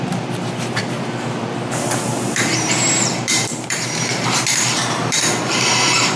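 A handful of sharp metallic clinks and rattles, starting about two seconds in, each with a brief high ring, as steel lifting gear is handled while a sling is rigged around a steel hydraulic cylinder rod.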